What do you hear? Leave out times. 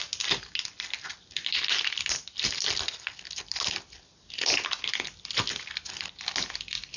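Monggle Factory Peach Relaxer clear slime being squeezed, folded and stretched by hand, giving dense crackling clicks with a couple of brief lulls.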